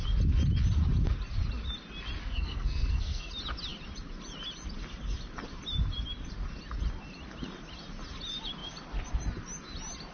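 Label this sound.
giraffe footsteps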